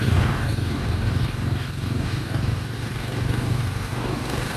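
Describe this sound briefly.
Small motorcycle engine running steadily while riding along a town street.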